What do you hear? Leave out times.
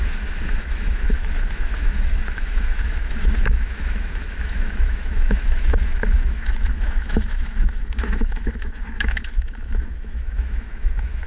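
Mountain bike riding fast down a dirt singletrack, heard from a bike-mounted or helmet camera: wind rumbling on the microphone, a steady hiss of tyres on dirt and scattered knocks and rattles as the bike hits roots and bumps.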